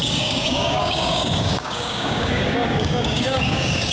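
Basketball game sounds on a hardwood gym court: a ball being dribbled, players' feet on the floor and indistinct voices of players and onlookers. A sharp click a little under two seconds in.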